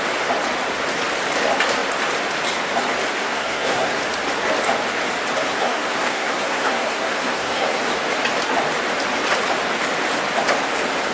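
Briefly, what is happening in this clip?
Steady rain, a dense, even patter of countless drops with no let-up.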